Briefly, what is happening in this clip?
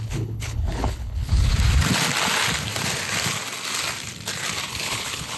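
Dry kudzu leaves crinkling and crunching as they are handled and crushed by hand into tinder.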